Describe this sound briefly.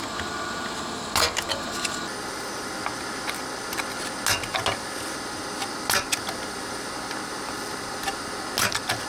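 Irregular sharp clicks and small knocks of desoldering work on an amplifier circuit board: a spring-loaded desoldering pump snapping as it fires, and metal tools knocking against the board and chassis.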